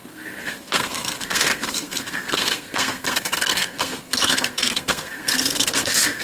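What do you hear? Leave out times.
Scissors snipping through stacked paper while a sleeve pattern is cut out.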